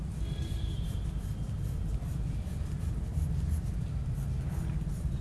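Coloured pencil shading on sketchbook paper: quick, repeated short scratching strokes, over a steady low hum.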